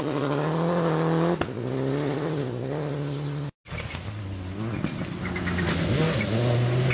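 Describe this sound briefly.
Rally car engines at full throttle on a gravel stage, revving hard, dropping and climbing again through gear changes and lifts, over the hiss of tyres on loose gravel.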